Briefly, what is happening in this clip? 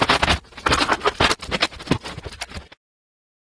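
Busy clatter of hand tools and cordless power tools being picked up off a wooden workbench and put away, with many small knocks and clicks in quick succession.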